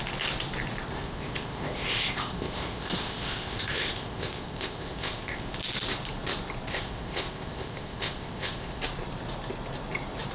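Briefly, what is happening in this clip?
A man biting into a turkey and bacon sub roll with gravy and chewing it.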